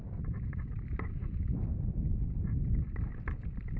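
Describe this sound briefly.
Wind buffeting the camera microphone as a Scott Spark 10 mountain bike rides fast over a dirt singletrack: a steady low rumble with scattered clicks and rattles from the bike over the bumpy trail.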